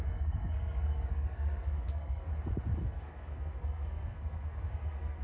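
BNSF diesel-electric locomotives running as they move slowly along the track, a steady low engine sound.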